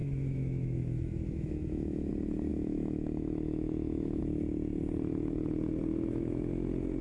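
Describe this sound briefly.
Suzuki GSX-R125's single-cylinder engine through an aftermarket muffler, heard from on board while riding. The engine pitch rises and drops repeatedly as the bike is shifted and throttled.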